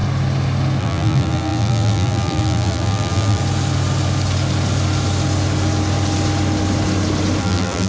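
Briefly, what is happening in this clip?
Case International 1660 Axial-Flow combine running steadily while shelling corn: a constant low engine drone.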